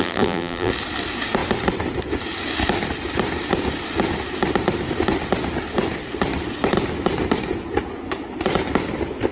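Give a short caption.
Large fireworks display.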